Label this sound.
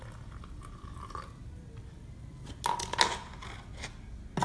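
pouring water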